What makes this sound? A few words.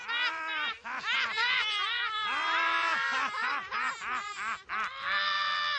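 human voice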